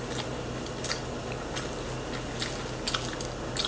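A person chewing a mouthful of baked cold noodles, with many small wet clicks and smacks of the mouth, over a steady low hum.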